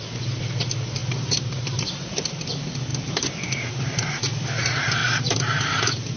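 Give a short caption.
Metal clicks and clinks of a wrench and loose carburetor parts being handled while a Kia Pride's carburetor is taken apart, over a low hum that cuts in and out.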